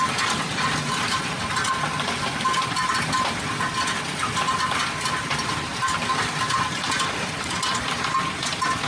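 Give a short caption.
Hail falling hard, a dense crackle of small ticks and patter from hailstones striking the ground and cars.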